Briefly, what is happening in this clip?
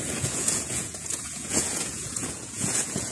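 Dry banana leaves and undergrowth rustling and crackling as someone moves through the brush, in irregular short bursts over a steady high hiss.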